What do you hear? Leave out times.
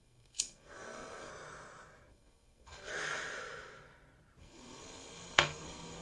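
A person breathing out in two long rushes of air.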